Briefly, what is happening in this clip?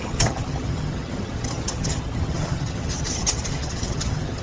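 Light handling of plastic packaging.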